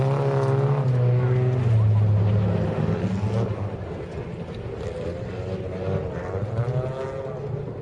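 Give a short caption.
Several race cars' engines revving hard and easing off as they race around a gravel track, the pitch climbing and falling over and over through gear changes and corners.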